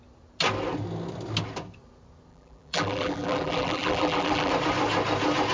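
Truck engine being jump-started from a cold JF.EGWO 6000A lithium jump starter. There is a short burst of cranking about half a second in that stops, a pause, then from halfway a steady run of engine sound as it turns over and runs. It took a couple of tries to get the cold jump starter to work.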